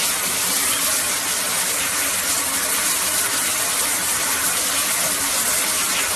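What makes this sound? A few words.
shower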